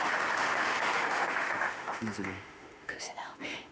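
Light audience applause that fades out after about two seconds, followed by faint murmured voices.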